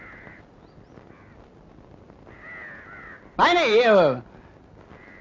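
A man's loud, drawn-out shouted call about three and a half seconds in, its pitch wavering and then dropping at the end, over a faint low background.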